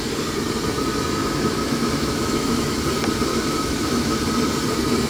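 Steady low mechanical whir, like a fan or air-conditioning unit running, with a faint high steady tone over it. A single short click a little past halfway.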